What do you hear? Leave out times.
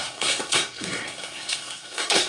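Plastic packaging crinkling and crackling as it is pulled and twisted by hand to be torn open, with several louder sharp snaps spread through.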